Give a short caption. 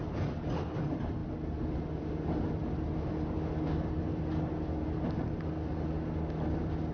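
Interior running noise of a JR West 105 series electric train moving between stations: a steady rumble and hum, with the clack of wheels over rail joints.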